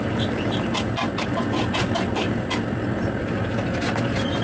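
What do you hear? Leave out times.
Metal lid and utensils knocking on a wok.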